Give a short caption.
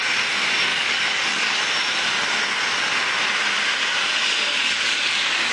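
Boeing 737-300's CFM56-3 turbofan engines running at taxi idle: a steady, unbroken rush of jet noise with a faint high whine over it.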